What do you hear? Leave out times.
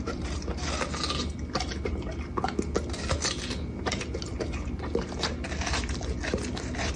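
Black and tan coonhound chewing and crunching watermelon flesh from a hand-held slice: a steady run of small wet crunches and clicks of jaws and tongue.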